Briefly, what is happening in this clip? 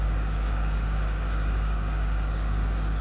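Steady outdoor background: a constant low rumble with a faint hum, and faint bird chirps scattered throughout.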